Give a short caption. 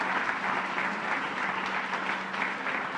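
Audience applauding: dense, even clapping from a roomful of people.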